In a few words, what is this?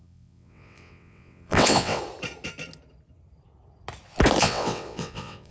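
revolver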